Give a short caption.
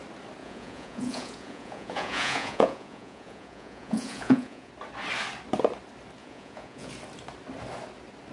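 Floodwater being scooped off a tiled floor with a plastic pan and tipped into a plastic bucket.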